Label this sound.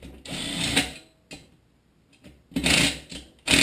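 cordless drill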